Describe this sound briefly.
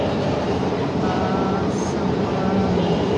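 Busy metro station ambience: a steady rumble of rail and machinery noise under an indistinct hubbub of passengers' voices, heard while riding an escalator.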